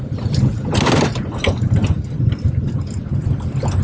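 Cabin noise of a Daihatsu Cuore driving over a rough dirt track: a steady low road and engine rumble with short knocks and rattles from the body and dashboard as it bumps along, and one loud jolt about a second in. The rattle is one the passenger puts down to something loose in the dashboard or its glovebox drawer.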